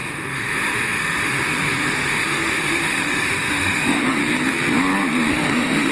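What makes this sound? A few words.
quad engine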